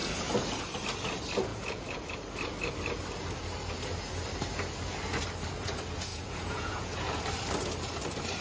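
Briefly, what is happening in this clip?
Automatic wire cutting, stripping, crimping and housing-assembly machine running: a steady hum with a hiss of air, runs of rapid light ticking, and a few sharp clacks from its moving mechanisms.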